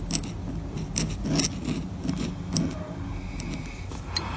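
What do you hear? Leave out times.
A finger-shaped steel dip-pen nib scratching faintly across paper in short, irregular strokes as it writes cursive letters.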